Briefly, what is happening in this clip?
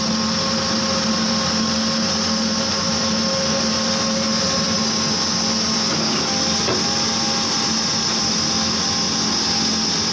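Vermeer D80x100 horizontal directional drilling rig running steadily: its engine and hydraulics give a constant hum with several fixed tones and a high steady whine over the top.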